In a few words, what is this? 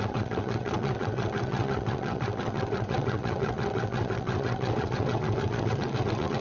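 embroidery machine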